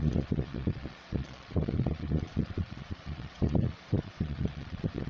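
Air from a running ceiling fan buffeting the phone's microphone: irregular low rumbling gusts that rise and fall several times a second.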